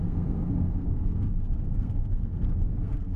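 Delivery van driving along a wet road, heard from inside the cab: a steady low drone of engine and tyre noise.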